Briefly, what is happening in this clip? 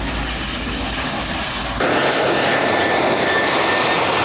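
Jet airliner engines running loud on the runway, in separate clips joined by abrupt cuts.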